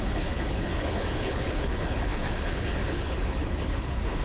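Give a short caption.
Freight cars carrying empty garbage containers rolling past at close range: a loud, steady noise of steel wheels running on the rails.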